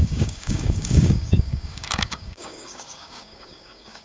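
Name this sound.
handling noise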